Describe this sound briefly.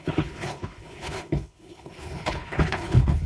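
Cardboard packing pieces being pulled out of a large carton: irregular rustling and scraping with dull knocks.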